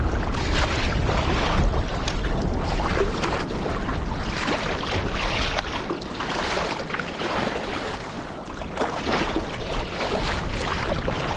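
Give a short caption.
Wind buffeting the microphone, with choppy sea rushing and splashing against the bow of a sea kayak as it is paddled through the waves.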